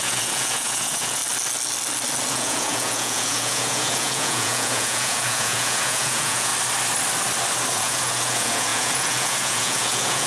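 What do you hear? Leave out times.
Prewar Lionel toy trains running on three-rail tinplate track: a steady rattling run of wheels and electric motors, with a constant low hum.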